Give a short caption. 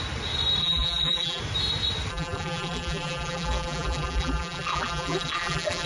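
Steady low rumble of street traffic, with motorcycles passing.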